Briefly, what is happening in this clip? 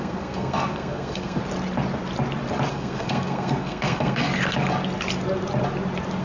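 Spatula stirring liver strips through coconut milk in a frying pan: wet sloshing with irregular scrapes and taps against the pan, over a steady low hum.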